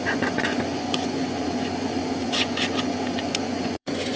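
Steady room hum with a faint hiss and a few small clicks and ticks. The sound drops out completely for a moment near the end.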